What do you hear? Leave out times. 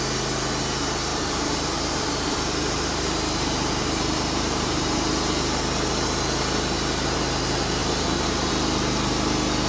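Wood-Mizer LT35 hydraulic band sawmill running steadily, its engine and band blade sawing through a Douglas fir log.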